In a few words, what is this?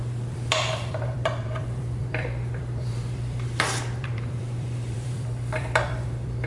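spoon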